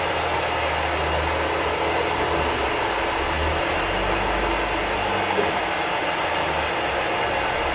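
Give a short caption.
Small benchtop metal lathe running steadily at about 1000 RPM under power feed, with a constant motor and gear whine, while its tool takes a light final cut of about three thousandths of an inch off an Edison wax phonograph cylinder.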